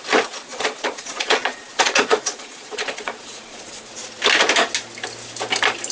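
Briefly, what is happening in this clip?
Light, irregular clicks and rattles of plastic and metal being handled as the fan shroud is worked loose from behind the radiator.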